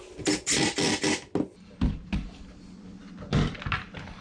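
Knocks and clatter of a bar quick clamp and tools being handled on a workbench, ending in one loud thump about three and a half seconds in.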